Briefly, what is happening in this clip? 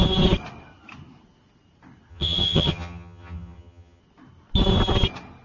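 Paper popcorn-bucket forming machine cycling.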